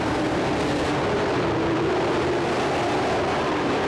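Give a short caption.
Several dirt modified race cars' V8 engines running together as the cars circle the dirt track, a steady, continuous engine noise.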